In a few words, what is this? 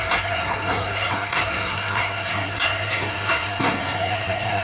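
machine hum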